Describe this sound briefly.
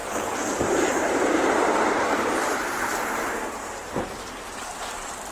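Long-handled wash brush scrubbing the wet, soapy painted cab of a truck, with a few sharp knocks along the way.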